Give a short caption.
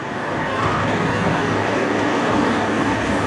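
Siren of an LA County Fire mobile air and light unit giving several short rising whoops over the noise of traffic and idling engines.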